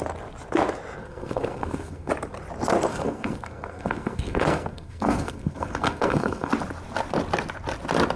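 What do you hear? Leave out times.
Handling noise from a water-resistant fabric duffel bag and the gear packed in it: irregular rustling and crinkling of the bag material, with scattered light knocks and clicks as items are moved.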